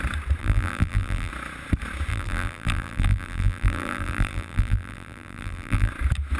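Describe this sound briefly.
Off-road dirt bike engine running under load on a rough climb, its note rising and falling, with frequent knocks from the rough ground and wind buffeting on the bike-mounted camera's microphone.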